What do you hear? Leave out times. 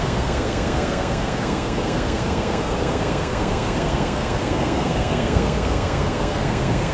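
River water pouring over a weir and rushing across rocks.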